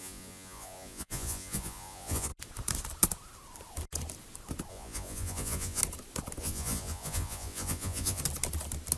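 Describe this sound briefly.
Typing on a computer keyboard: a quick, uneven run of key clicks as text is entered into a form.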